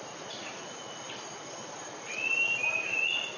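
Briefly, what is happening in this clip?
Steady high-pitched drone of forest insects.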